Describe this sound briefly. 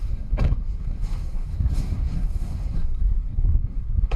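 Jeep Wrangler driving, a loud steady low rumble.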